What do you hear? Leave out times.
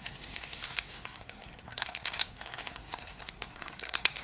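Toilet paper being scrunched and crinkled by hand in irregular crackling bursts.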